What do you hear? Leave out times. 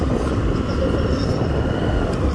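Motorcycle riding slowly through city traffic: engine running under steady wind and road noise on the rider's camera microphone.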